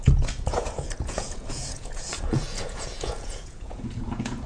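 Close-up eating sounds: chewing with repeated lip smacks and clicks, and wet squishing of rice being mixed by hand with stinging-nettle soup.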